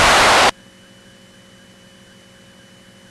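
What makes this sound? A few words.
radio static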